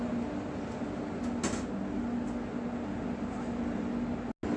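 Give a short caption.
An LHB passenger coach running on rails: a steady rumble of wheels and track with a constant hum and a few sharp clicks.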